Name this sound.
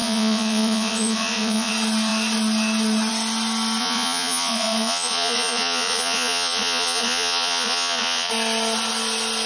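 orbital sander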